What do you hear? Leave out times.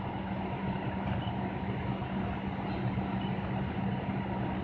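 A heavy engine running steadily at a constant speed, with an even low hum and no change in pitch.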